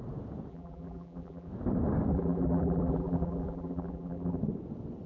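Thunder rolling across the sky in a long, rippling rumble that swells to its loudest about one and a half seconds in and slowly dies away, with a short sharper crackle near the end.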